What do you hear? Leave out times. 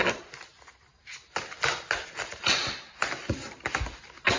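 A deck of tarot cards being shuffled by hand: quick runs of soft clicks and flicks in bursts, with short pauses between them.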